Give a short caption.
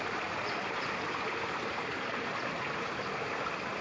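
Steady rush of running water.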